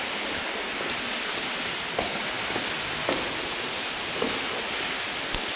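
Steady rushing hiss of running water echoing through the tunnel, with a few faint clicks scattered through it.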